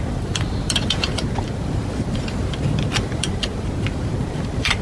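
Small sharp clicks and taps of a clear plastic model-car window piece being handled and pressed into place in a die-cast body, scattered irregularly, with the loudest click near the end.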